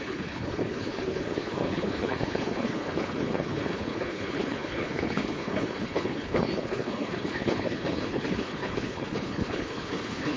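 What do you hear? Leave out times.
Freight train tank cars rolling past.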